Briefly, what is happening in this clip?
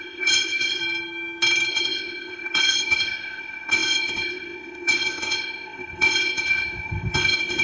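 Level-crossing warning bell.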